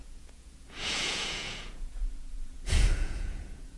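A man breathing close to a microphone: a slow breath in about a second in, then a shorter, louder sigh out near three seconds that puffs on the mic.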